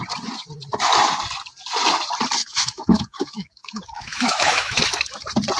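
Muddy water splashing and sloshing: a bucketful is poured out over the side of a wooden boat right at the start, then hands scoop and slap through shallow water in the boat's bottom in a series of irregular splashes.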